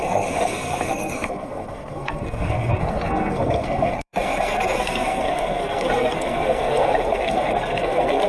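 Muffled underwater water noise heard through a GoPro's waterproof housing, with gurgling and a few faint clicks. It cuts out for a moment about three and a half seconds in.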